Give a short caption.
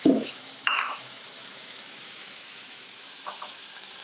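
A wooden spatula knocking and scraping in a frying pan as pieces of just-cooked chicken breast are moved into a bowl, over a light sizzle from the hot pan.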